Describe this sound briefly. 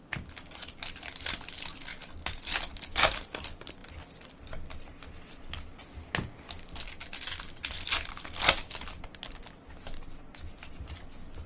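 Plastic wrappers of sealed hockey card packs crinkling as they are handled and sorted, with irregular crackles and clicks and the tearing of a pack being opened.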